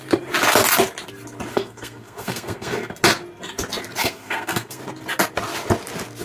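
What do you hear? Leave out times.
Cardboard laptop box being opened by hand.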